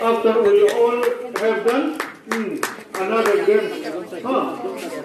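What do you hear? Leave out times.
Voices of a group of schoolchildren chattering and calling out, with a few sharp clicks.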